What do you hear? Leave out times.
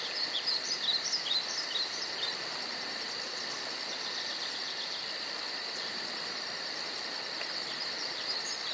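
Steady high insect trilling.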